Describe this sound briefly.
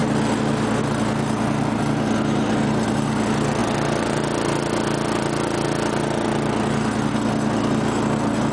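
The 12 hp Briggs & Stratton engine of a 1999 Murray rear-engine riding mower running steadily at a constant speed as the mower drives along.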